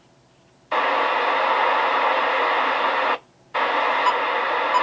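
Icom IC-R7100 receiver's audio as the squelch opens about half a second in, letting through a steady hiss of FM receiver noise; the hiss cuts out for a moment near four seconds, then resumes.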